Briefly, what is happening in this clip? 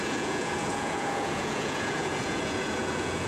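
Russian passenger coaches of a departing train rolling past close by: a steady rumble of steel wheels on rail, clickety-clack over the rail joints, and several brief faint wheel squeals.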